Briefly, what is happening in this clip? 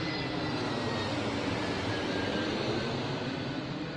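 Airbus A321 jet airliner on final approach, gear down, passing low overhead.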